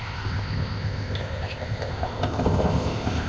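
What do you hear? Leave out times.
Road traffic passing at an intersection, tyres hissing on wet pavement. Two vehicles swell past.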